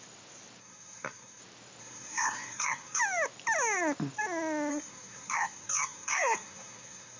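Puppy whimpering: a run of short, high whines that fall in pitch, with one longer whine near the middle.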